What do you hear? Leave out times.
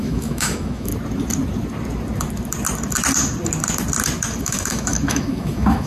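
Irregular light clicks and taps from an African grey parrot on a wooden floor, pecking at scattered seeds and pellets.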